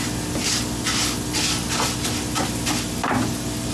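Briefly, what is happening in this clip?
Dry rice being stirred and scraped around a nonstick frying pan with a spoon.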